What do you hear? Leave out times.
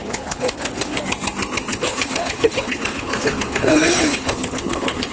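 Tractor engine running with a rapid, even knock while pulling a trolley loaded with sugarcane.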